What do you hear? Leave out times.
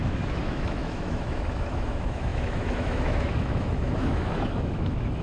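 Wind buffeting the microphone during a mountain-bike ride, a loud steady rush with a deep rumble, broken by scattered clicks and knocks from the bike on rough ground.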